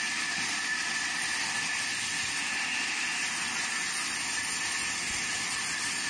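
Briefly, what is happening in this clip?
Vertical band sawmill running, its band saw blade cutting through planks as they are fed along the table: a steady, loud, high hiss with a constant high whine.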